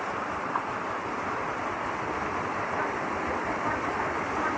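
Small waterfall rushing steadily down rocks into a pool.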